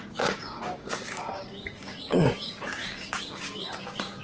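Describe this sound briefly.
Irregular clicks, clacks and knocks of hard plastic and metal as cordless power tools are handled.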